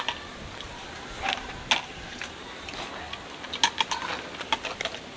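Irregular light clinks and knocks of objects being handled, about a dozen, over a steady background hiss.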